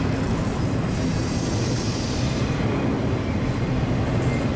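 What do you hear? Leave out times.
Norfolk Southern intermodal freight train rolling past: the steel wheels of the stack cars and trailer flatcars rumble loudly and steadily and clack over the rail joints, with faint high wheel squeals now and then.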